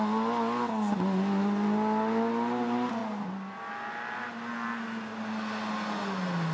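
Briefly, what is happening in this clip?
Autobianchi A112 Abarth rally cars' small four-cylinder engines revving hard through a hairpin, the pitch climbing through the gears and dropping on lift-off and downshifts.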